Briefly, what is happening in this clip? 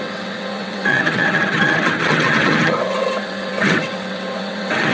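Homemade delta 3D printer printing, its stepper motors whining as the print head moves.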